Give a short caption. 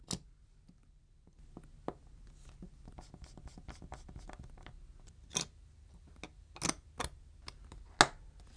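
Small parts of a Samsung Galaxy S23 and hand tools being handled on a work mat.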